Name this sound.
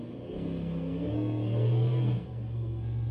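monster truck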